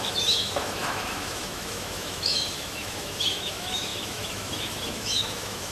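Birds chirping, with short high calls every second or two over a steady background noise.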